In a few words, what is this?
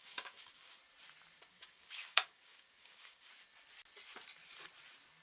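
wood handling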